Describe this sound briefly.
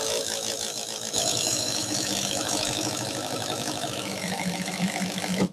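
Compact 12-volt impact driver hammering a 5/8-inch self-feed paddle bit through a 2x4, a steady rapid rattling impact.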